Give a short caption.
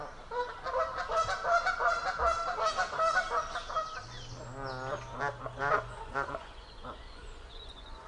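Geese honking: scattered single honks.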